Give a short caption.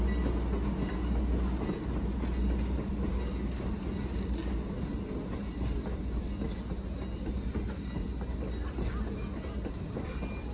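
Heritage-railroad wooden passenger coaches rolling slowly past, a steady low rumble with the wheels clicking regularly over the rail joints.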